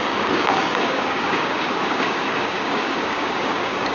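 Passenger train rolling away over the station tracks with a steady rumble, its wheels clacking sharply twice over rail joints about a second in.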